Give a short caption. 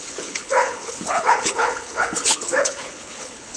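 Dogs barking and yipping: several short groups of barks.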